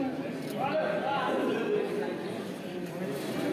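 Indistinct voices of people talking in a large covered sports hall during a stoppage in play.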